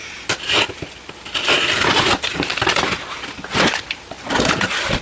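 A knife slitting the packing tape along the seam of a cardboard shipping box, with scraping and crackling tape and irregular small knocks against the cardboard, two of them sharper near the end.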